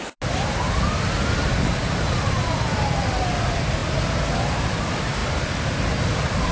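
A swollen, flooding river channel making a loud, steady rush of water. Over it a siren wails, rising and falling slowly every few seconds. Just before this, a brief moment of rain ends in a short dropout.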